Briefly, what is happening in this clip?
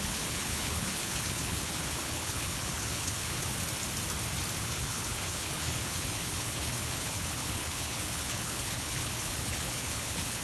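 Heavy thunderstorm rain pouring steadily.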